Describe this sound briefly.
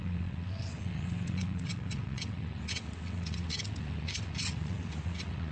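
Light, irregular clicks and scrapes of a screwdriver tip working silicone sealant on a metal ski-pole tube, over a steady low hum.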